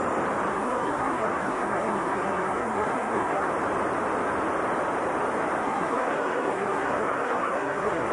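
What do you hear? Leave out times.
Steady roar of the fire from a ruptured high-pressure natural gas pipeline, burning as a towering jet of flame.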